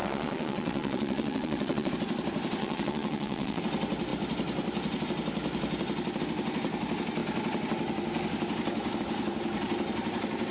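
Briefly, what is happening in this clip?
Yamaha XTX660's single-cylinder engine, breathing through a handmade twin-silencer exhaust, starts and is revved in repeated throttle blips.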